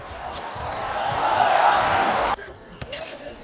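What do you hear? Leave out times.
Basketball arena game sound: crowd noise swells and fades several times over a ball bouncing on the hardwood court.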